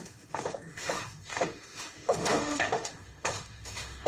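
Wooden spatula stirring and tossing chicken pieces in a nonstick pan: irregular knocks and scrapes of the spatula against the pan, thickest about two and a half seconds in and again near the end.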